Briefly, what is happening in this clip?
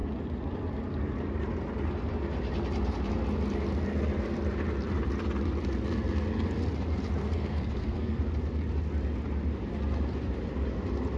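A field of Tour modified race car engines rumbling steadily at low pace speed behind the pace car, one continuous loud drone with no sharp events.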